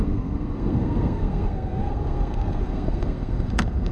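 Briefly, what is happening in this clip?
Airflow rushing over the microphone of a camera on a hang glider in flight: loud, steady wind buffeting with a faint wavering whistle.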